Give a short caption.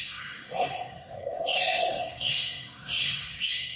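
Budgerigar chicks in the nest box chirping.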